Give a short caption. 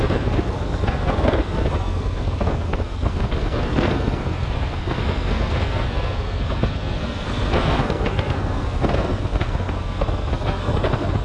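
Low wind rumble buffeting a motorcycle-mounted action camera's microphone as a BMW R 1250 GS rides a gravel track. The bike's engine and tyres on the gravel run beneath it, with occasional short crunches and knocks.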